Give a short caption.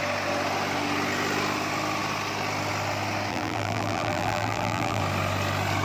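Swaraj 744 FE tractor's diesel engine running steadily under load as it works through deep paddy-field mud.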